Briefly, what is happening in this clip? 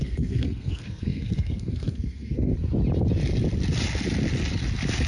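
Clear plastic bag crinkling and rustling as it is handled over a bowl of raw shrimp, chili and vegetables.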